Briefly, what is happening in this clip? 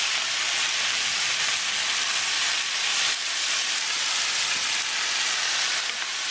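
Pumpkin gnocchi, cherry tomatoes and baby spinach sizzling in olive oil in a frying pan, stirred as the spinach wilts. The sizzle is a loud, steady hiss.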